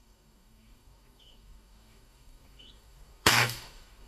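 A BSA Meteor spring-piston air rifle fires a single shot about three and a half seconds in: one sharp crack lasting a fraction of a second, the loudest thing here. Before it, faint bird chirps over a low steady hum.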